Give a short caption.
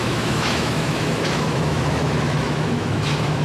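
Passenger train departing, its coaches rolling past with a steady low rumble and a few sharp clicks of wheels over rail joints.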